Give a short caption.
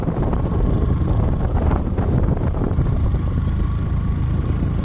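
Motorcycle engine running steadily while riding, mixed with wind buffeting the microphone.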